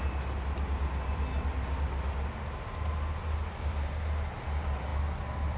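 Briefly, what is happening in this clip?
Heavy diesel earthmoving machinery running under load, a deep steady engine rumble.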